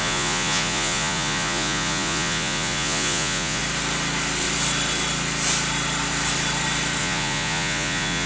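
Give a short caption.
A steady low mechanical hum over even background noise.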